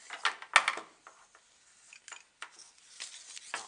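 Metal Bunsen burner being handled and set down on a lab benchtop: a cluster of knocks and clinks in the first second, the loudest a sharp knock just under a second in, then a few faint clicks and a last knock near the end.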